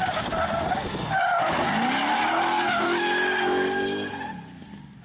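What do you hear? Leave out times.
Firenza Can Am rally car's 302 small-block Chevrolet V8 run hard.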